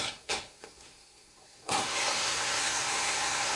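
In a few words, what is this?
washing machine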